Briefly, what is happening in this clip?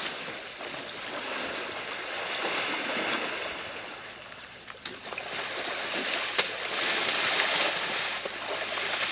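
Muddy water splashing and sloshing as African elephant bulls wade and wallow in a waterhole, rising and falling in long swells.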